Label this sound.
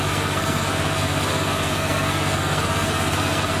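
skid steer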